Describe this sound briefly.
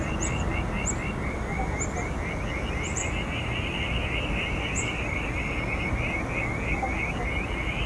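Dusk wetland ambience: a continuous chorus of rapid pulsing trills, with a few short high chirps scattered through and a steady low rumble underneath.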